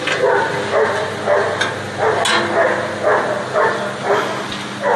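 A dog barking repeatedly, about two barks a second, with one sharp click about two and a half seconds in.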